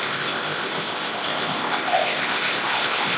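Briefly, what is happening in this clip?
Tri-ang model train, a steam locomotive hauling coaches, running along the track with a steady whirring rattle that grows louder as it comes closer. Small clicks are scattered through it.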